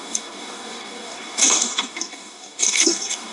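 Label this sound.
air rifle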